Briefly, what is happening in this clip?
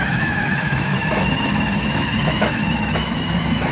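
Battery-powered ride-on toy motorcycle's electric drive motor and gearbox whining steadily as it rolls along, with a couple of sharp clicks.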